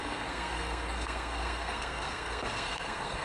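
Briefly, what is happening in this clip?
Steady outdoor background noise with a low rumble.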